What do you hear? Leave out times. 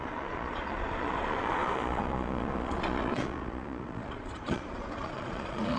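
Freestyle stunt scooter wheels rolling on concrete.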